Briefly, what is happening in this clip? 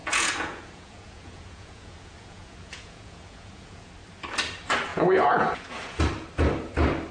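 Hand tools working the steel crash bar's mounting bolts on a motorcycle as they are tightened.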